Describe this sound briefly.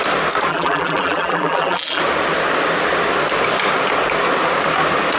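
Open-ended steel spanner working a nut on the motorcycle's battery hold-down plate.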